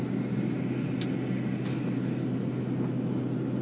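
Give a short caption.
Steady engine drone and airflow noise heard inside the passenger cabin of a small airliner climbing after take-off, a constant low hum under a dense rushing noise.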